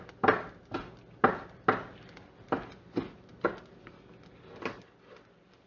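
Kitchen knife rough-chopping roasted onions on a wooden cutting board: about a dozen sharp knocks of the blade striking the board, roughly two a second, that stop near the end.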